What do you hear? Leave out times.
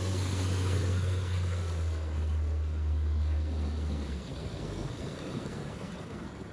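Boat motor running with a low drone over the rush of water and wind on the microphone.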